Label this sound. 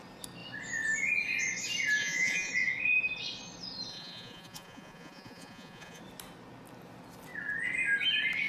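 bird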